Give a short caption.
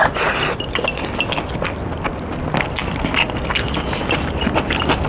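Close-up eating sounds of a man chewing a mouthful of rice and chicken, with many small wet smacks and clicks from his mouth and from licking his fingers.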